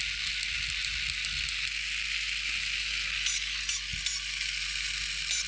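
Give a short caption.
Tomy Dingbot toy robot's small electric motor and plastic gearbox running steadily: a whirr with scattered clicks from the gears, which are clogged with fluff and pet hair and, as the owner judges, need a good clean and regreasing.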